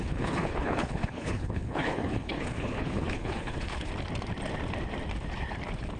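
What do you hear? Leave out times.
Mountain bike riding down a loose gravel trail: wind buffeting the microphone over tyre noise on the gravel, with scattered clicks and rattles from the bike over bumps.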